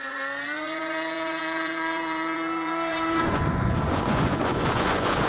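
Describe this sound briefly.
Brushless outrunner motor (Turnigy D3536/5 1450KV) driving an 8-inch prop, heard from the plane's onboard camera.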